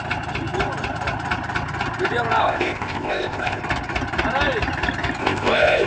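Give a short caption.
Eicher tractor's diesel engine running steadily under load with a regular low pulse as it hauls a heavily loaded trolley through soft ploughed soil.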